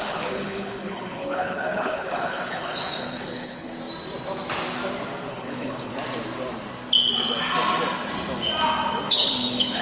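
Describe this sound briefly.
Badminton doubles rally in a large echoing hall: repeated sharp racket strikes on the shuttlecock and players' footwork on the court, with voices in the background.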